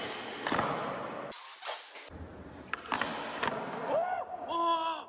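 Skateboard wheels rolling on a concrete floor, with sharp clacks of the board and trucks hitting a metal flat rail and the ground. Near the end a person lets out a drawn-out shout.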